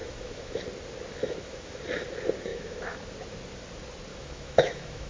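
A single sharp snap about four and a half seconds in: a shot from a Novritsch SSG24 spring-powered airsoft sniper rifle fitted with a Tridos piston airbrake, which makes the shot very quiet. A few faint ticks come before it.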